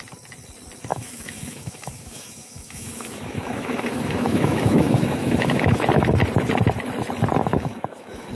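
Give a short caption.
Electric mountain bike riding fast down a dirt singletrack: tyres rolling over the trail and the bike rattling and clattering over bumps.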